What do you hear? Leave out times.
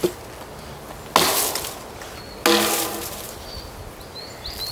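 Axe chopping a branch on the ground: a light knock.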